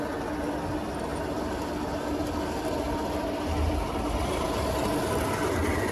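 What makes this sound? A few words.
RC tank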